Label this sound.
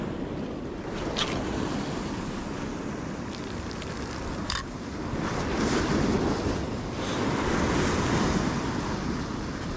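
ocean waves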